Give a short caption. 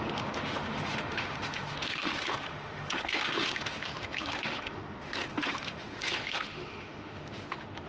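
Water splashing and sloshing in about a dozen short, irregular bursts.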